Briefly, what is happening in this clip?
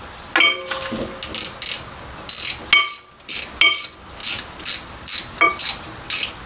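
Ratchet wrench clicking in irregular runs of sharp clicks as the brake hose fitting is tightened into a new rear brake caliper.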